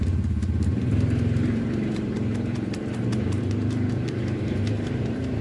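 A steady, low engine rumble, with many small clicks and crackles from cellophane wrapping being handled over it.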